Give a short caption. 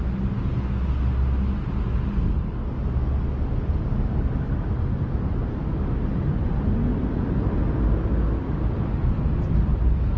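Road traffic going by: a steady low rumble of passing vehicles.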